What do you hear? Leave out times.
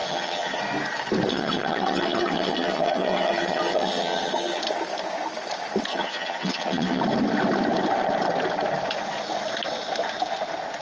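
Scuba diver breathing through a regulator underwater.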